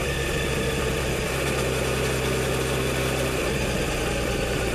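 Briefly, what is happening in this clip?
Kawasaki Z900RS's 948 cc inline-four motorcycle engine pulling away.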